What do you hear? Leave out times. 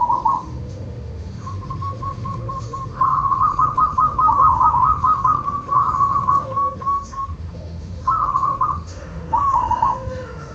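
Zebra dove (perkutut) cooing.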